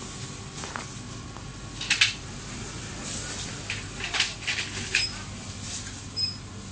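Shop room tone: a steady low hum with scattered light clicks and knocks, the loudest about two seconds in, and two short high beeps around the middle.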